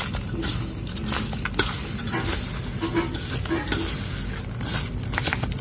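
Soaked lentils (dal) being mixed by hand with oil, chopped onion, chilli and spices: a run of irregular soft rustling, squishing strokes.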